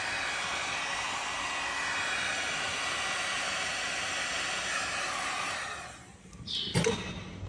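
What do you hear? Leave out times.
Handheld electric heat gun blowing steadily while it shrinks heat-shrink tubing over a soldered wire joint.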